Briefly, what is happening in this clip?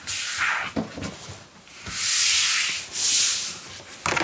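Hands working lampshade materials.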